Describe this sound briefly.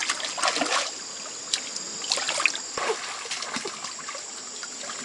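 Shallow muddy water splashing and trickling as hands grope through it and fish are tipped into a bucket of water.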